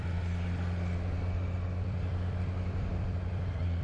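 Kawasaki Z900 inline-four engine running at a steady, moderate rpm while riding, with a deep, even exhaust note. The exhaust has its rear silencer tip removed, so it runs straight from the pre-muffler box.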